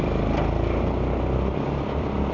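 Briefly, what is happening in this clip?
Small petrol engine of a long-tail mud motor running hard, its pitch wavering up and down as the boat is driven through shallow water, with the propeller throwing spray behind it.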